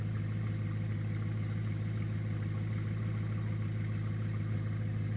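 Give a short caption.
A Porsche's engine heard from inside the cabin while driving, its pitch slowly falling as the revs come down.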